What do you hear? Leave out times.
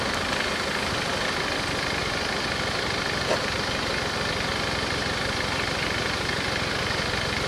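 Level-crossing warning bells ringing steadily while the barriers are down, over the low, steady sound of waiting road traffic with engines idling.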